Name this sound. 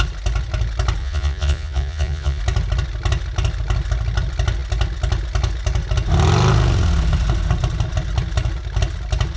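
motorcycle engine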